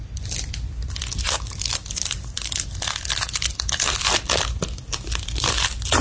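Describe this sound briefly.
A Topps 2020 Series 1 baseball card pack wrapper crinkling and being torn open.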